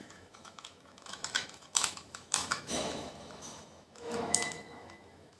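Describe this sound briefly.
Small screwdriver turning a screw into the plastic base of a Lenovo wired optical mouse, with faint scattered clicks and scratchy rubbing of plastic as the mouse is handled.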